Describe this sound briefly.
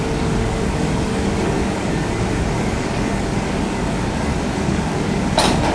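Railway wagon shifter machinery running with a steady hum.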